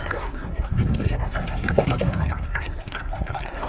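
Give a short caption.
Canoe being paddled across a lake.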